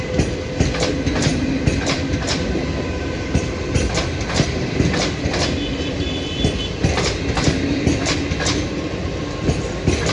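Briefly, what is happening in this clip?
Passenger coaches of an express train rolling past close by.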